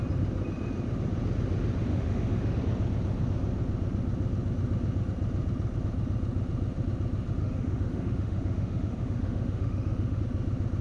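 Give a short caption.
Kawasaki VN2000's big V-twin engine running steadily as the motorcycle is ridden, with an even, pulsing low exhaust note.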